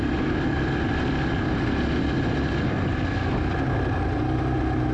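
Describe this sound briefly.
Yamaha TT-R230 dirt bike's single-cylinder four-stroke engine running steadily as the bike is ridden, heard from on the bike itself.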